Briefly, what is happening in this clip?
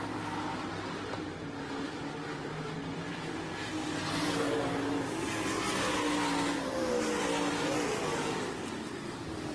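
A field of dirt modified race cars running laps on a dirt oval.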